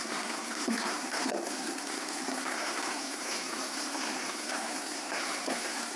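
Steady faint hiss with a few soft pops scattered through it.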